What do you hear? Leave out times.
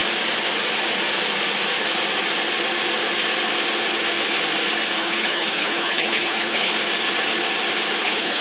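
Electric corn husking machine running, its rollers stripping the husks off ears of corn with a steady, dense mechanical clatter over a faint motor hum.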